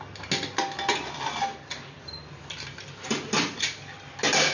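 Metal clinks and scrapes as the lid of an inner-lid pressure cooker is worked loose and lifted out, with a few sharp clicks about half a second to a second in and a louder metal clatter near the end.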